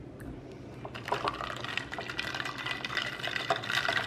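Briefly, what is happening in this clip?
Creamer poured into a glass mason jar of iced coffee over ice.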